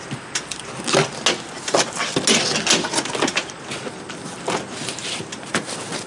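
Taped cardboard box being opened by hand: an irregular run of sharp crackles, scrapes and knocks as the packing tape is cut and the flaps are pulled back, ending as a white foam sheet inside is handled.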